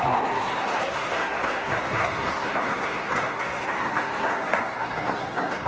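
Small audience applauding, with a short whoop at the start.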